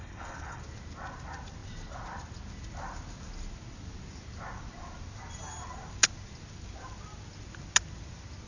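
Miniature pinscher nibbling and licking at its paw, a run of short, irregular soft sounds. In the second half come three sharp clicks, the loudest sounds, about a second or two apart.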